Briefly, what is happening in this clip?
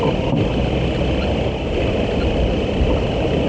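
Small wooden boat sitting still on a river: a steady low wash of water and a faint high drone.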